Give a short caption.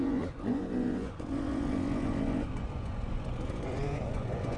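KTM 300 EXC two-stroke dirt bike engine being ridden hard on a trail, the revs rising and falling in short bursts as the throttle is opened and shut.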